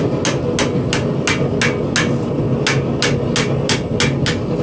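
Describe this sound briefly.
A blacksmith's hammer strikes a steel acanthus leaf over a stake in repoussé work.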